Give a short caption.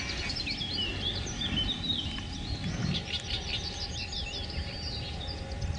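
Several songbirds singing and chirping, many overlapping quick trills and calls, over faint outdoor background noise.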